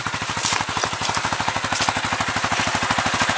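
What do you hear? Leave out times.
CFMOTO CFORCE 600 ATV's single-cylinder engine running at idle with a rapid, even pulse.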